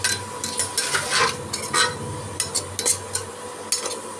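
Steel slotted spoon stirring and scraping spiced onion masala in an aluminium pressure cooker, with irregular metal-on-metal clinks and scrapes.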